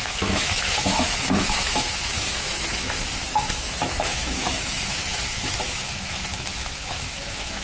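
Chopped onions and green chillies sizzling in hot oil in a nonstick kadai, stirred with a wooden spatula that scrapes and knocks against the pan a few times.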